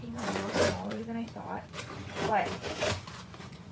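Rustling and scraping of polyester fiberfill stuffing and a cardboard shipping box being dug through by hand, with a woman's voice in places.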